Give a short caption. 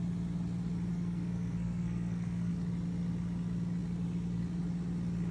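Light propeller aircraft's engine running steadily, heard from inside the cabin as an even, constant-pitched drone.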